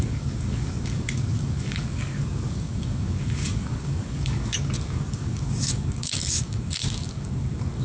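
Small crackles and rustles of grass roots and debris being picked off a fishing magnet by hand. Two louder, short scraping rustles come about five and a half and six and a half seconds in, over a steady low background rumble.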